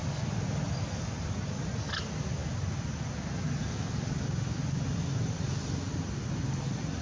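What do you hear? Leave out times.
Steady outdoor ambience: a continuous high insect drone over a low rumble, with no clear animal calls.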